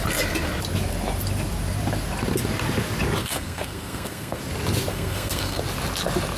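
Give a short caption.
A person eating by hand: biting and chewing mutton ribs and scooping rice with curry, heard as scattered short clicks and smacks.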